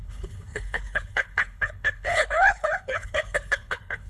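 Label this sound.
laughter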